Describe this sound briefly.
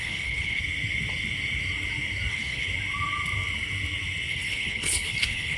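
Steady, unbroken chorus of night insects, a continuous high-pitched trill, with a few faint clicks and rustles scattered through it.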